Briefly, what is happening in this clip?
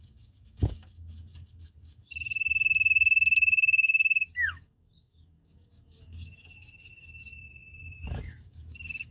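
Common iora singing: long, steady, high whistled notes.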